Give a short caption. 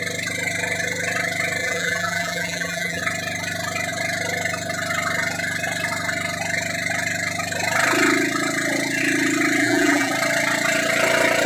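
Engine of a motorized outrigger boat running steadily under way.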